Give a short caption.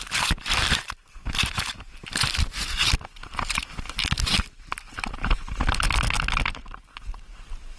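A GoPro strapped to a running chocolate Labrador jolts and knocks in quick rhythm with the dog's stride.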